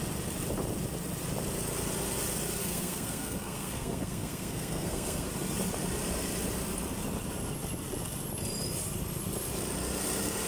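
Steady rumble of a motorcycle running along a road, with wind buffeting the microphone and the noise of surrounding traffic, heard from the moving bike.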